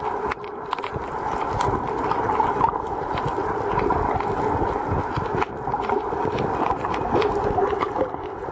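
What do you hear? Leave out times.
Muffled water noise heard underwater at a snorkeller's camera: sloshing and gurgling with a steady low hum beneath.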